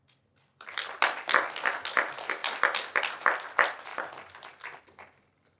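Audience applauding: many hands clapping, starting about a second in and dying away after about four seconds.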